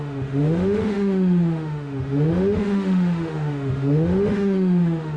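Suzuki Swift Sport ZC33S's 1.4-litre turbocharged four-cylinder revved in neutral during warm-up, breathing through a TM-SQUARE R-60 complete exhaust. There are three throttle blips, about one every second and three-quarters, each climbing quickly and then falling back slowly toward idle.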